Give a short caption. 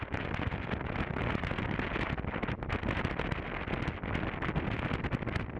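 Wind rushing and buffeting over the microphone of a camera on a moving motorcycle, a steady rush with fast flutter, with the motorcycle's engine running beneath it.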